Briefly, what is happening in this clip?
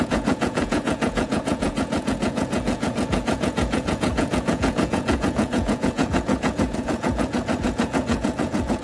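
Brother SE600 embroidery machine stitching a leaf design into vinyl, its needle running a rapid, very even rhythm of stitches throughout. It is going smoothly, with the thread not tangling.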